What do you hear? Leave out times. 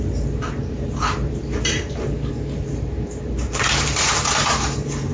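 Close-up eating sounds: soft chewing and a few light clicks of a fork and spoon against the plate.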